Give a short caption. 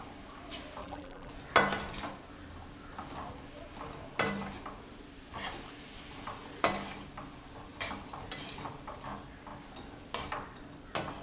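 Perforated steel ladle stirring and scraping fried cauliflower pieces around a metal kadai, tossing them in the pepper-onion masala to coat.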